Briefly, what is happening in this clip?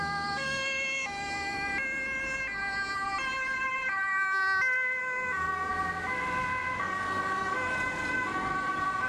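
Road traffic passing.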